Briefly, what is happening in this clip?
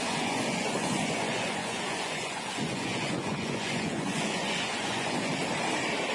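Passenger train coaches passing close by at speed: a steady, loud rush of wheels on rail and moving air, with wind buffeting the microphone.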